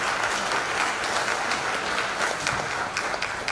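Audience applauding, a steady dense patter of many hands that dies away near the end.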